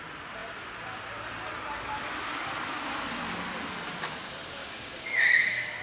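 A car drives slowly along the street, its tyre and engine noise swelling and fading. Small birds give short high chirps over it, and a brief, louder high-pitched squeak comes near the end.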